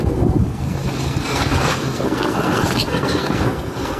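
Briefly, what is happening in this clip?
Wind buffeting the microphone.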